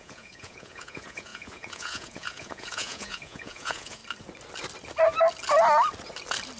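A beagle gives two short bays, wavering in pitch, about five seconds in: a hound giving tongue on a hare's trail. Under it, soft footsteps crunch on a dirt track.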